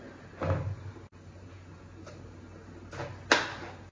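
A dull thump about a second in and a sharp knock near the end: a bottle gourd set down on a wooden chopping board, then a kitchen knife cutting through it against the board.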